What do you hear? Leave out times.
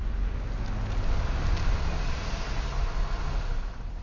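Low, steady car rumble heard from inside the cabin.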